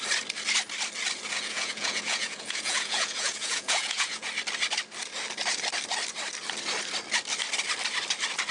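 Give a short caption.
Wire whisk scraping rapidly back and forth against a fine-mesh sieve, forcing thick béchamel sauce through the mesh into a stainless steel bowl: a continuous rasping scrub made of many quick strokes.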